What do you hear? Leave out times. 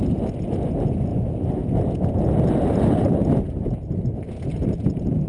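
A mountain bike ridden fast down dirt singletrack, heard close up through an action camera's microphone. There is a steady muffled rumble of tyres on dirt and wind on the microphone.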